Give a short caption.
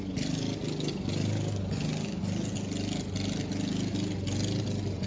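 Small lawn mower engine running steadily as a walk-behind mower cuts grass, its hum rising and falling slightly in pitch, with scattered short clicks.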